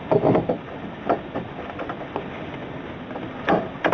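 Half-inch ratchet and large socket working the transmission cooler line fitting on a radiator: a few sharp metallic clicks and knocks, a cluster about half a second in, one more shortly after, and another cluster of three near the end, over a steady hiss.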